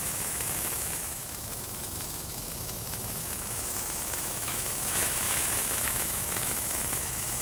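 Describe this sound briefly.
A smashed ground-beef patty sizzling steadily on a hot Blackstone steel griddle, the fat frying around its edges.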